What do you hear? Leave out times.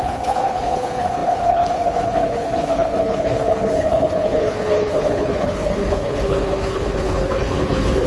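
Fuji Electric IGBT-VVVF traction motors of a C151A metro train whining as the train slows, several tones falling steadily in pitch over the steady rumble of the running train.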